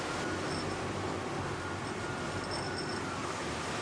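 Pilot boat's engine running steadily under a constant wash of wind and rough sea.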